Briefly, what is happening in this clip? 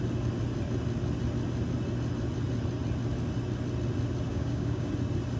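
York gas furnace running steadily while it fires: a constant low hum with an even rush of air from the draft inducer fan and burners.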